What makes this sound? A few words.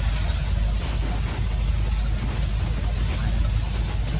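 animal call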